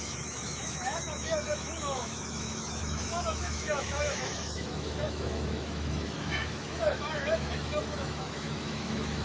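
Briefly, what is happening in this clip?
A steady low drone of heavy diesel machinery.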